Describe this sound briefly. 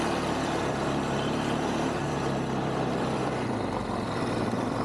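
ATV (quad) engine running as it is ridden through snow.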